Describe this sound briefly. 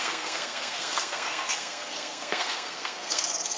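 Dry fallen leaves crackling and rustling as a baby monkey moves over them, with a few short faint chirps.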